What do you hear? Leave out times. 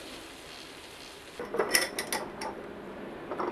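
Sauce sizzling and simmering in a skillet of braising chicken legs and cherry tomatoes, with a spatula knocking and scraping in the pan now and then.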